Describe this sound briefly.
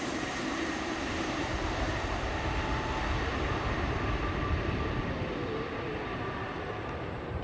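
Bombardier CRJ1000 regional jet on final approach.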